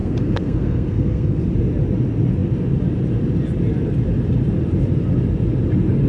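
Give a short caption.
Steady cabin noise of a jet airliner on approach to land: an even, low rumble of engines and airflow heard from a window seat.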